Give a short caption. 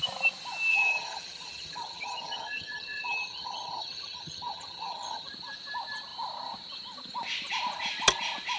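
Bush ambience.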